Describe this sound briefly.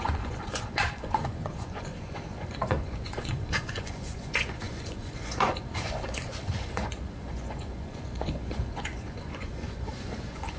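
Close-up eating sounds of a person chewing and biting food, with sharp wet clicks and smacks.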